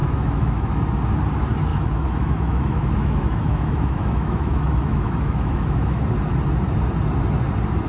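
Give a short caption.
Steady cabin noise inside a Swiss Airbus A220-100 on final approach with flaps extended: a deep, even rumble and rush from its Pratt & Whitney PW1500G geared turbofans and the airflow past the fuselage.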